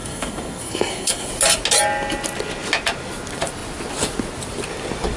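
Metal hand tools clicking and clinking against the motorcycle's footrest hanger bolts and frame. A cluster of sharp clinks about two seconds in ends in a brief metallic ring, and a few lighter clicks follow.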